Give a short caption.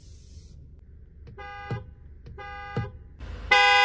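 Car horn of a Volvo V90 Cross Country sounded from inside the cabin: two short toots.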